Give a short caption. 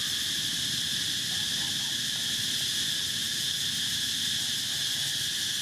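Steady, high-pitched insect chorus: a constant drone with no let-up.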